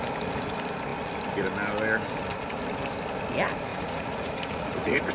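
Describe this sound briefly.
Pieces of carp deep-frying in a pot of hot oil over a propane burner, with a steady sizzle throughout.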